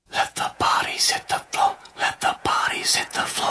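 Indistinct low voices talking, with a couple of sharp knocks.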